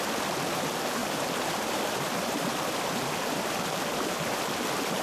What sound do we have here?
small waterfall
Water falls down several steps in a small stream, quite noisily, recorded on Zoom H2 in the south of sweden.
creek, waterfall, flowing, stream, river, water, gurgling, babbling, rivulet, brook, running